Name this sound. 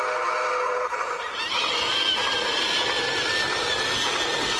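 model train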